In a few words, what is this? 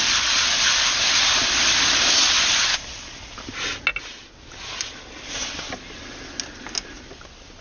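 sprayer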